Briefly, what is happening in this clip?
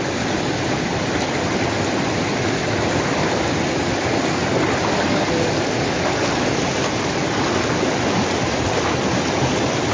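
A fast-flowing, muddy river rushing steadily with an even, unbroken sound.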